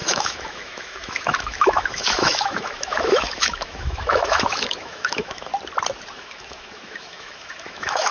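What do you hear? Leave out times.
Footsteps walking off.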